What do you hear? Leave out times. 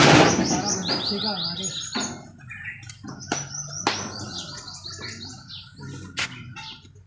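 A bird singing runs of quick repeated high notes.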